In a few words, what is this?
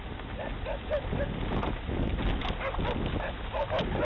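dog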